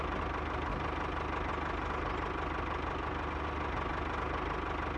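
Miniature model tractor's small engine running steadily with a fast, even chugging.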